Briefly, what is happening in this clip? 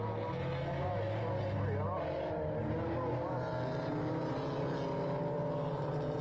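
A field of Hornet-class four-cylinder compact cars racing on a dirt oval. Several engines are heard at once, their pitch rising and falling as they accelerate out of the turns and lift going into them.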